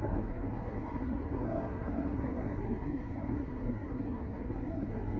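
Regional passenger train heard from inside the carriage, running at speed: a steady rumble of wheels on rail with a faint high steady whine over it.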